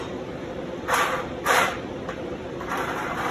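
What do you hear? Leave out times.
Steel chain links and a flat steel bar handled on a sheet-metal tabletop.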